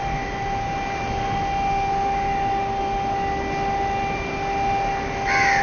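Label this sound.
crow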